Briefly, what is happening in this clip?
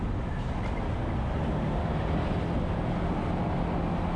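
Riding in town traffic: a steady rush of wind and road noise on the microphone, with engine hum from the vehicles around that rises and falls.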